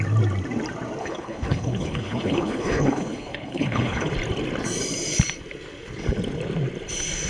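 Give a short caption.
Water heard underwater, gurgling and sloshing.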